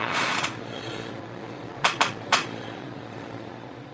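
A quiet room: a short soft rush of noise at the start, then three sharp clicks in quick succession about two seconds in.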